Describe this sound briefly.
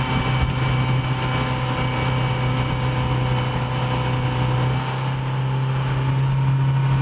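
A boat's Volvo Penta 5.7 GL V8 sterndrive engine running under way at a steady note.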